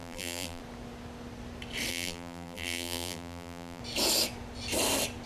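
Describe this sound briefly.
Aerosol carburetor cleaner sprayed through its straw into the ports and passages of a small-engine carburetor in six short hissing bursts, flushing out debris.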